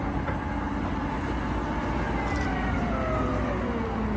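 Large Caterpillar wheel loader's diesel engine running steadily under load, with a whine that falls in pitch over the second half.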